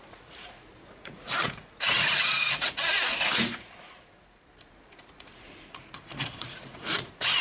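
DeWalt 18V cordless impact driver driving two handle-plate screws home, in two runs: the first about two seconds in, lasting about a second and a half, the second near the end, lasting about a second.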